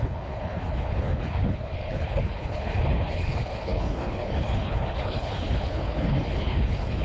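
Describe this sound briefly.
Freight train of autorack cars rolling past: a steady rumble of steel wheels on the rails with a faint clickety-clack, and thin high tones here and there that are typical of wheels squealing on a curve.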